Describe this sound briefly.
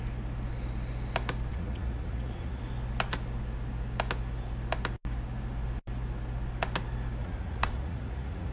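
Steady low hum with scattered sharp clicks of a computer mouse and keyboard.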